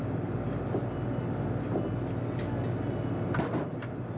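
A steady low machine hum, with a few sharp clicks of something hard against a container about three and a half to four seconds in.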